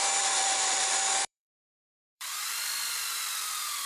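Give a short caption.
Workshop tool sounds in separate cuts.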